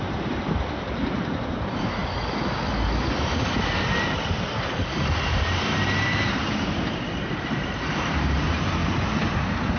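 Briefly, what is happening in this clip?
Road traffic driving past: steady engine and tyre noise from passing vehicles.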